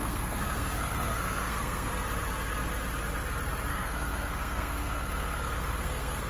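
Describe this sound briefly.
Mercedes-Benz E320's straight-six engine idling steadily, heard close up with the hood open.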